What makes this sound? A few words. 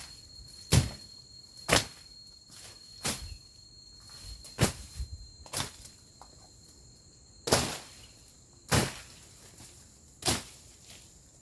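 machete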